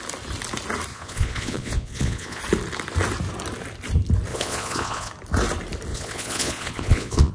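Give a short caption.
Hands kneading, squeezing and folding a large mass of fluffy slime mixed with clay, glitter, sprinkles and foam beads. It makes a steady crinkly squishing with many irregular small clicks and pops.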